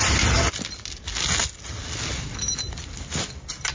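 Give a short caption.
Woven wire fence clinking and rattling as it is pulled and stretched, with scattered sharp metallic clicks.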